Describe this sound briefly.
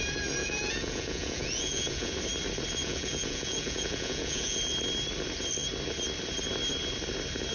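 High-speed dental handpiece with a diamond bur cutting a plastic typodont tooth during a crown preparation. It gives a steady high whine over a hiss.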